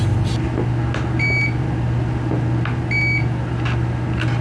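OWON OW16A multimeter's non-contact voltage (NCV) detector beeping as it senses the live power cord: three short, high beeps about a second and a half apart, over a steady low hum.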